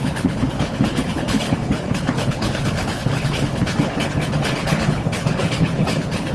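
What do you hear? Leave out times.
Walking through an airport concourse: a steady rumble of footsteps and wheeled luggage on the tiled floor, with many small irregular clicks as the wheels run over the tile joints.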